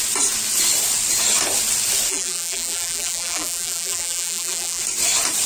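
Grated cauliflower stuffing sizzling as it fries in a steel kadhai, stirred with a flat spatula that scrapes across the pan about three times every two seconds over a steady frying hiss.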